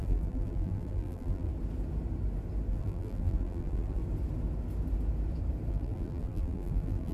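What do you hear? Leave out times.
Steady low road and engine rumble heard inside a motorhome's cab while it drives along a paved road.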